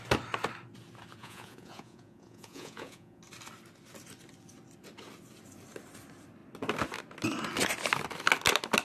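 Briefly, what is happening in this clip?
Clear plastic blister packaging being handled, crinkled and torn open: a quiet stretch.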